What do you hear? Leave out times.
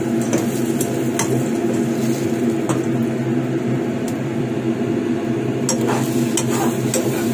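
Eggs and shallots sizzling in oil in a nonstick pan as a utensil stirs and scrapes them.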